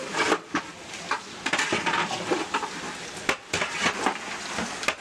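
A long metal stirrer scraping and knocking irregularly against a large aluminium pot as chunks of beef are turned over, with the meat sizzling as it fries in oil.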